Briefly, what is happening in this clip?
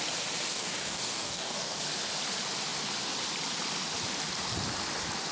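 Small clear stream rushing and splashing down a narrow rock channel in little cascades, a steady, even sound.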